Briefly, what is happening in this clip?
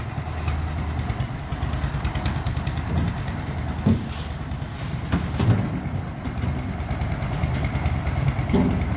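A concrete mixer's engine running steadily with a fast, even beat.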